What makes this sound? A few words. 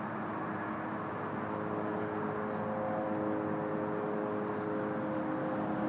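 vehicle engine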